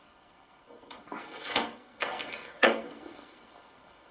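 Metal knocks and scrapes as a Dumore No. 44 tool post grinder is set down by hand onto its mounting disc and threaded rod. A cluster of clunks starts about a second in, with the sharpest knock just before three seconds.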